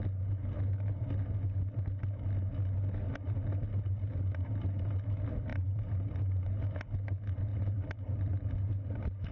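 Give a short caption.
Ride noise from a bicycle's seat-post-mounted camera: a loud, steady low rumble of wind and frame vibration as the bike rolls over concrete, with scattered faint light knocks.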